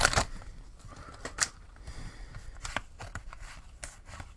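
A Pokémon booster pack's foil wrapper torn open with a short crinkling rip right at the start, then quiet handling of the cards, sliding against each other, with a few light flicks.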